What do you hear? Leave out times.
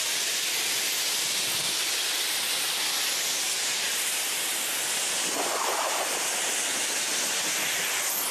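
Livestock blower blowing a steady, loud rush of air through its hose onto a calf's coat.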